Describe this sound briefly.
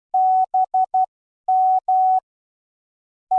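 Morse code: a single steady tone keyed on and off in short and long elements, sent in groups with pauses between characters.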